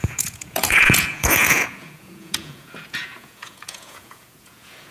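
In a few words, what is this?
applause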